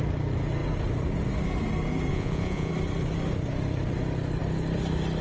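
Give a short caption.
Motor vehicle engine running steadily under a low rumble.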